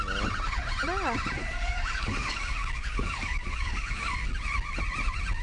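Small outboard motor running as the inflatable boat moves, a steady wavering whine over a low rumble.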